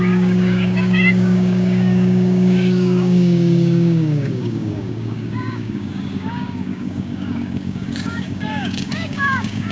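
Portable fire pump engine running at a steady pitch, dropping in pitch about four seconds in and then running on lower. Shouting voices over it, most of them near the end.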